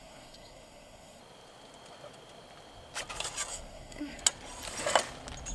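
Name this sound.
hay probe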